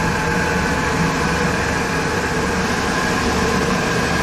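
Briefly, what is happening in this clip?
Multi-blade marble resizing machine running steadily, its water-cooled circular saw blades cutting through a marble slab: a constant machine drone with hiss and a few steady tones.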